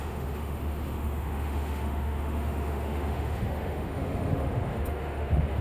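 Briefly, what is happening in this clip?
A steady low hum.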